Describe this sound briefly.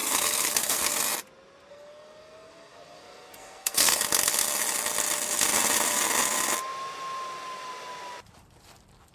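Electric arc welder tack-welding steel angle-iron brackets: two bursts of steady welding crackle.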